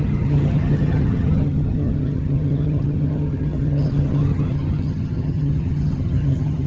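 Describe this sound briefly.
A car engine running nearby at a steady speed.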